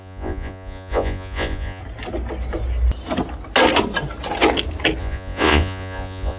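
Plastic windscreen cowl panel being pulled loose from its clips and mounts: a string of clicks, knocks and creaks, with the loudest knock about three and a half seconds in.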